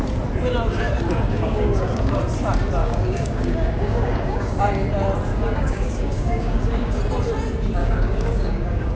Soundscapes > Indoors
A recording at a London underground station.